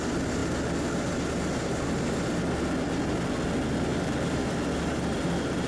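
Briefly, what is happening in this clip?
DW2000 dewatering decanter centrifuge running at speed: a loud, steady machine noise with a constant low hum underneath.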